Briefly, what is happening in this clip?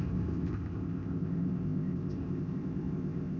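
Hyundai 330 excavator's diesel engine running steadily under load as the bucket digs into a gravel pile, a constant low drone.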